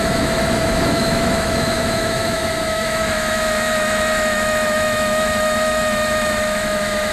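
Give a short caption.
Martian 2 quadcopter's brushless motors and propellers whining steadily, heard from the action camera on board.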